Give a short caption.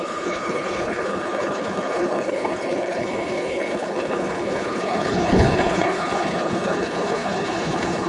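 Kirby Heritage II Legend upright vacuum running steadily with a constant whine, vacuuming felt floor padding.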